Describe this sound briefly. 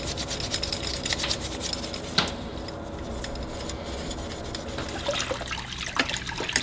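Gloved hands rubbing rust off the metal beater blades of an antique rotary egg beater under a running tap: scratchy rubbing and small scrapes over the steady sound of flowing water.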